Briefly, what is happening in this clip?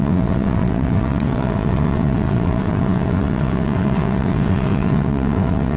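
Steady drone of a car driving at speed, heard from inside the cabin: engine and tyre noise with a low hum.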